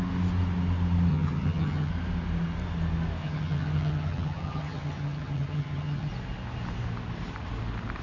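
Road vehicle engine humming as it passes, slowly fading and dropping in pitch about halfway through, with a few faint clicks near the end.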